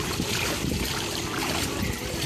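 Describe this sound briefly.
Pool water trickling and lapping into the grated overflow gutter at the pool's edge, with small drips and splashes as a wet swimmer climbs out over it.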